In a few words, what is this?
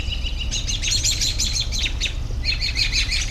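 songbird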